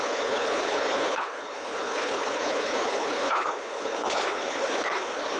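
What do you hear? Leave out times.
A metal ladle knocking and scraping against a black iron wok while mapo tofu is stirred, about eight sharp clinks at irregular times. Under them runs a steady hiss from the pan cooking on a gas camp stove.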